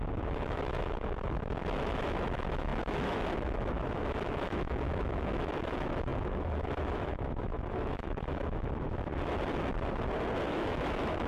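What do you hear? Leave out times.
Freight train cars rolling past a ground-level microphone just inches from the train: a loud, unbroken rumble with heavy wind buffeting from the train's slipstream.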